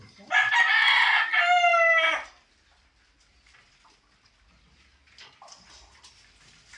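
A rooster crowing once, loud and close, for about two seconds starting about half a second in, ending on a long drawn-out note.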